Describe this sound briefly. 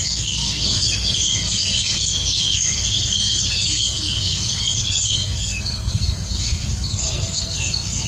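Many small birds chirping and twittering at once in a dense, continuous chorus, over a steady low hum.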